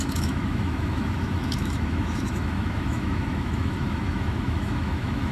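Car running, heard from inside the cabin as a steady low rumble.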